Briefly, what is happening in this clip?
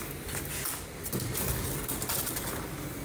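Foil balloons crinkling and rustling as they are handled.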